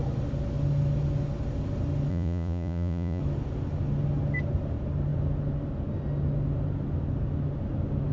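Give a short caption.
Automatic car wash machinery and water spray heard from inside the car's cabin.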